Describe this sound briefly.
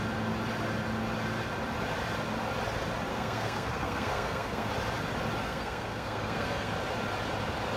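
Jet boat engine running at speed, a loud steady drone over the rush of water beneath the hull.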